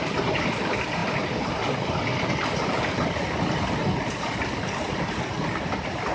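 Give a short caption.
Hail and heavy rain pelting parked cars and pavement: a steady, dense hiss of falling ice and water with many small ticks of hailstones striking.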